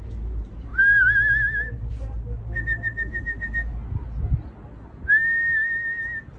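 A person whistling three times to call racing pigeons down to the loft. The first and last whistles rise and then hold with a warble, and a trilled whistle comes between them; each lasts about a second.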